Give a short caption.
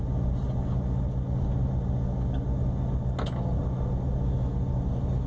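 Steady low drone inside the cabin of a regional jet as it taxis after landing, its engines running at low taxi power over the cabin air, with a few sharp clicks.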